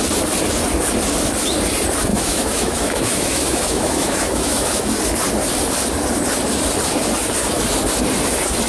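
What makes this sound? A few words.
wind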